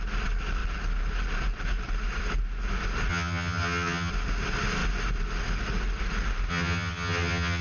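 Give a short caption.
Ride noise from a Kawasaki Versys 650 at road speed: wind rushing over the microphone, with the bike's parallel-twin engine running underneath.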